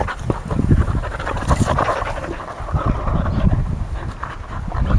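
Several dogs play-wrestling at close range, panting and scuffling in short, irregular bursts.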